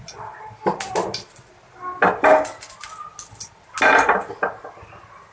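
Kitchenware being handled: a few separate knocks and clinks of pots, dishes or utensils, the loudest about three and a half seconds in.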